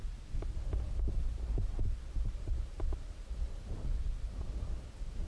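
Mountain bike rolling over a dirt trail: a low, muffled rumble with irregular knocks and rattles from the bike as it goes over bumps, heard through a defective GoPro's muffled microphone.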